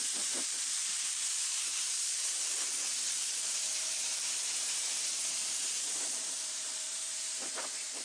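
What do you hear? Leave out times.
Compressed-air blow gun hissing as it blows sanding dust off a scuffed fiberglass fender flare.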